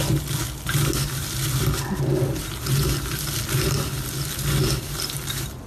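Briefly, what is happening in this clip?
Puffed black soybeans being tossed and stirred with two wooden spoons in a glass bowl: an irregular dry rattling and scraping.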